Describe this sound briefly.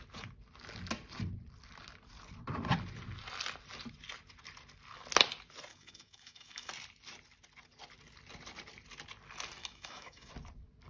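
Clear slime with glitter mixed in, kneaded, folded and pressed by hand against a plastic cutting board: irregular sticky crackles, squelches and small pops.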